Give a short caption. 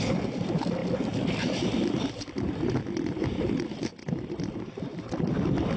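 A cyclocross bike ridden over the course, picked up by a camera on its handlebars.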